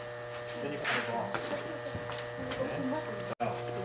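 A steady electrical buzz at several pitches under faint voices, with a brief hiss about a second in and a momentary dropout near the end.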